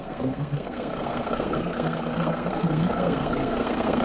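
Truck engine idling, with faint voices in the background.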